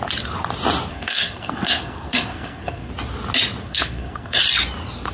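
Close-up eating sounds: a metal spoon clinking and scraping on a metal plate, with chewing. About half a dozen short, sharp clicks, then a longer scrape about four and a half seconds in.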